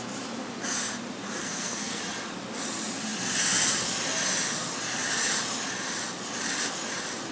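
Felt-tip marker drawing on paper: faint, scratchy strokes that come and go as lines and a spiral are drawn, loudest about halfway through.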